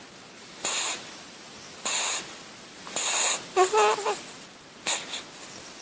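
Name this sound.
baby breathing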